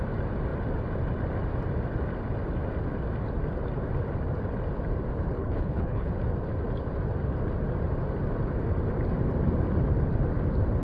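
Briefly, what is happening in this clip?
Distant ocean surf.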